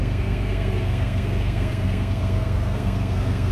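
A 115 hp Yamaha outboard on a Carolina skiff running steadily while under way, an even low engine hum with water and air noise over it.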